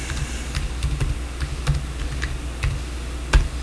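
Computer keyboard being typed on, about ten separate keystrokes entering a password, with one louder click near the end.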